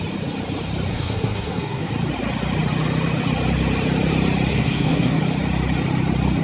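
A motor vehicle's engine running close by, a low steady hum that grows louder through the middle and eases off a little near the end.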